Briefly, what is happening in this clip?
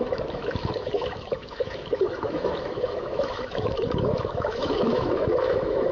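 Muffled underwater sound of water swirling and gurgling around a submerged action camera in its waterproof housing, a continuous wash that swells and fades, with scattered small clicks.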